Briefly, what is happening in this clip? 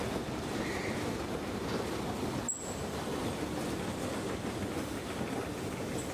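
Escalator running as it is ridden: a steady mechanical rumble of the moving steps and drive.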